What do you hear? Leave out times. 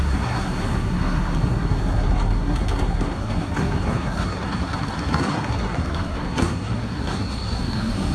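Diesel engines of heavy trucks, a Hino 500 and a Mitsubishi Fuso Canter, running steadily as they pass close by one after another.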